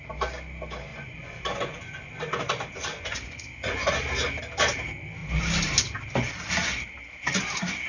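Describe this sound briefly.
Popcorn kernels popping inside a gas-heated popcorn pot.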